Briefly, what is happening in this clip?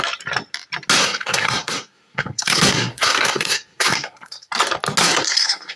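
Football cleats stomping on and crushing a toy school bus on a wooden floor: irregular bouts of crunching and cracking plastic, with thuds of the studs on the boards.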